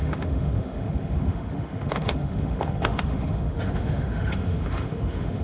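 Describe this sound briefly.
Plastic bag of green coffee beans being handled, giving short crinkles and light clicks in scattered bursts, over a steady low rumble.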